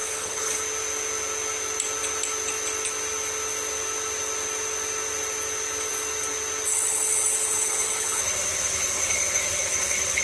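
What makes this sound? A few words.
lathe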